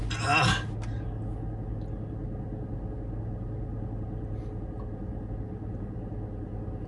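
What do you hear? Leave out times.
Steady low hum inside a parked car's cabin. Over it come a few short eating noises and light clicks from a plastic spoon and paper ice-cream cup.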